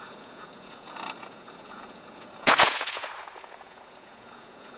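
A single rifle shot about two and a half seconds in: one sharp crack with a short echoing tail that dies away within a second.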